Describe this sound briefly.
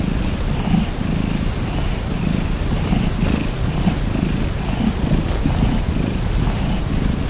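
Domestic cat purring steadily while its head is stroked, a low, pulsing purr.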